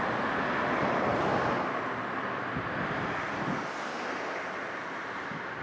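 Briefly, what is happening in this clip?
Road traffic going by: tyre and engine noise that swells and fades as vehicles pass.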